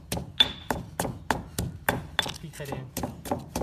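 Pestle pounding in a stone mortar: quick, even knocks at about five strikes a second, pounding seasoning ingredients.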